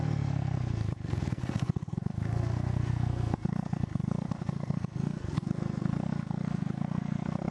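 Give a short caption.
Dirt bike engine heard from on board, revving up and falling back again and again as it rides the trail. Short knocks and rattles from the bumpy ground come through along the way.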